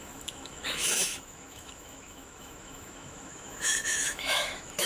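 A person crying between words: a sharp sniff about a second in, then shaky sobbing breaths and another sniff near the end. A faint steady high-pitched whine runs underneath.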